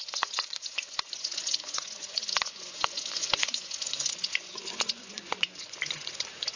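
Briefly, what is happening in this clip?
Banana-leaf parcel of stingray frying in a metal pan: a steady sizzling hiss with frequent crackles and pops.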